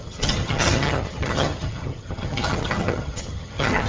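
Grocery bag rustling and crinkling as items are pulled out of it and handled, in irregular bursts.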